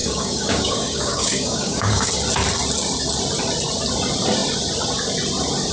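Khasta tikiya dough discs frying in hot oil in a kadhai: a steady sizzle, with a cluster of sharp crackles and pops about one to three seconds in.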